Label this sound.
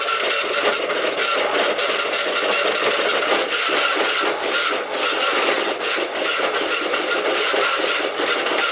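dot-matrix printer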